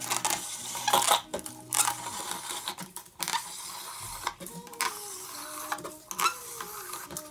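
A PET plastic bottle crackling and scraping as a strip is pulled off it through a homemade bottle cutter's blade, the bottle turning against the wooden base. Irregular clicks and rasps, with a few short falling squeaks in the second half.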